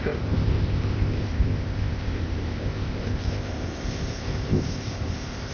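Wind buffeting the microphone, a steady low rumble under a constant hiss of outdoor noise.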